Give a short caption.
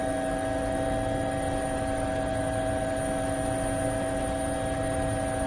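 DJI Phantom quadcopter's motors and propellers giving a steady whine of several tones at once.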